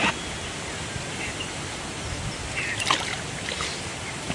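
Hands splashing and sloshing in a shallow, muddy pool while groping for fish: a few short splashes, the loudest about three seconds in, over a faint steady background hiss.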